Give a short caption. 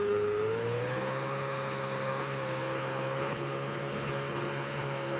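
A 485-cubic-inch Chevrolet V8 in a Pro Stock 4x4 pulling truck, held at high revs.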